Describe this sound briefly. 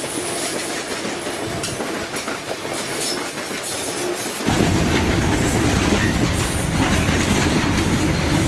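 Freight wagons rolling past close by, their wheels clattering over the rail joints.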